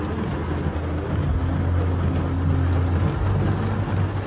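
Heavy rain pouring down on the truck and the flooded parking lot, heard from inside the cab as a steady hiss, with a low steady hum underneath.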